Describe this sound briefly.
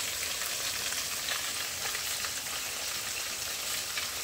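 Pieces of seasoned capitaine fish frying in oil in a non-stick pan: a steady sizzle with many small crackles.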